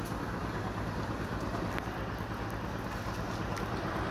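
Fishing boat's engine running, a steady low rumble.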